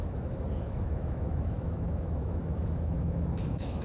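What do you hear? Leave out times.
Outdoor ambience: a steady low rumble.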